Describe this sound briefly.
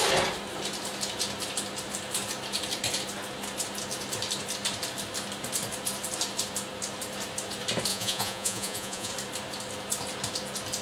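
Kitchen utensils on cookware: a spoon scraping and knocking against a mixing bowl and baking pan in a quick, irregular series of clicks and knocks as batter is scraped out.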